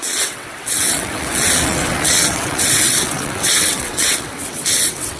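Surf breaking and washing up a shingle beach, swelling in the middle, with footsteps crunching on loose pebbles at a steady walking pace.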